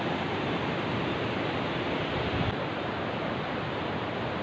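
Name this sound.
ambient noise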